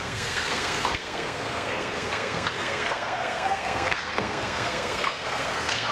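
Steady noise of a game being played in a large indoor hall, with scattered sharp smacks and knocks and faint distant calls.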